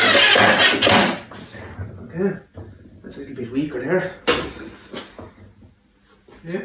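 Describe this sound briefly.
Cordless drill-driver driving short 4 x 30 screws up through the underside of a floating shelf, in short bursts.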